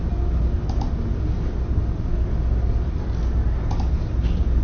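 A few light, sharp clicks, some in quick pairs, over a steady low hum.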